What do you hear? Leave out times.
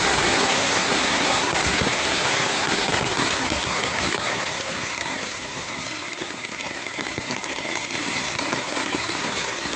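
Pouring rain falling steadily.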